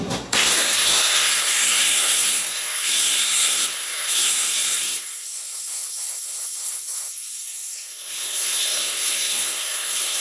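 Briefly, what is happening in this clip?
Electric angle grinder sharpening the hardened steel hammer-head blades of a flail mower: a steady whine with the hiss of the disc on steel.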